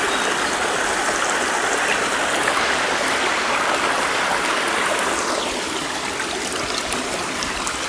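Stream water running steadily over a rocky streambed, with a single faint click shortly before the end.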